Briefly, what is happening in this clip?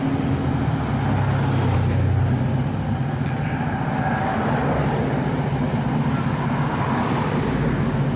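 Steady low drone of an idling engine, with several cars driving past close by.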